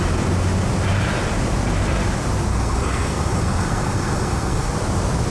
berlin wall of sound - am nordgraben. submitted byj.dickens & f.bogdanowitz 31/08/09